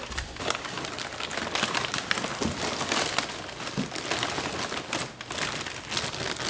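Paper and clear plastic wrapping crinkling and rustling as a skull cast is unwrapped by hand, with many small crackles.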